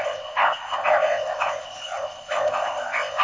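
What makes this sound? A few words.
beagles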